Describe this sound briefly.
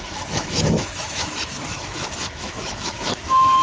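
Irregular clicking, rubbing and knocking.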